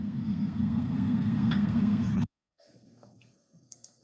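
A loud, low rumbling noise from a screen-shared video's audio as playback starts, cutting off suddenly after about two and a half seconds: a glitch in the shared sound. Faint room sound follows.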